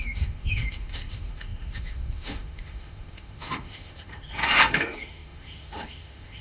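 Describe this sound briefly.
Metal clicks and scraping as a screwdriver pries the outer brake pad out of a disc brake caliper.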